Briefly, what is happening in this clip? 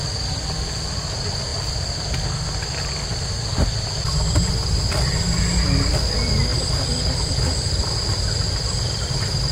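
Insects keep up a steady, high-pitched, unbroken drone.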